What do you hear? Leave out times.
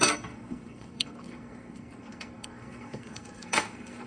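Wooden spoon knocking and scraping against a plastic mixing bowl while batter is stirred.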